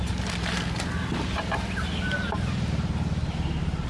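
A hen clucks a few short notes, with sharp clicks from raw jackfruit being sliced on a boti's fixed blade, the loudest about two and a half seconds in, over a steady low hum.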